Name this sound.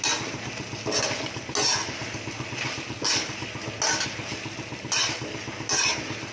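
stirring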